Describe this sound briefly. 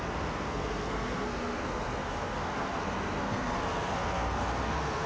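Steady road traffic on a wide multi-lane road: cars passing with a continuous hiss of tyres and engines.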